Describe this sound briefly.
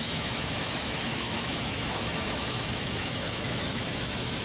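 Plasma cutting torch of a CNC plate processing centre cutting plate.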